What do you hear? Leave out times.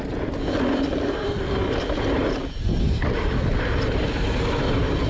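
Mountain bike riding along a rough dirt trail: a steady, rattling rumble of tyres over the ground and the bike's parts shaking.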